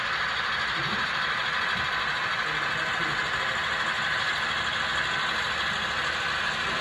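Model diesel locomotives running past on a model railroad layout, giving a steady engine-like hum and hiss.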